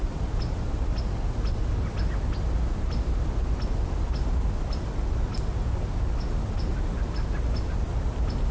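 Open-field ambience: a steady low rumble with short, high ticks or chirps repeating about twice a second.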